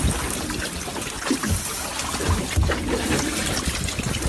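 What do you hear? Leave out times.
Sea water sloshing against the side of a small open boat, with wind on the microphone. A swimmer climbs back aboard over the side with bumps against the hull.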